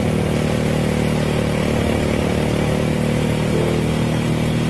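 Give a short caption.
Small engine of a rice harvester running steadily at an even speed.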